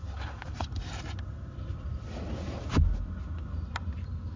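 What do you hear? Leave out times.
Cloth car-seat upholstery and rear armrest handled by hand: two short spells of scraping and rubbing.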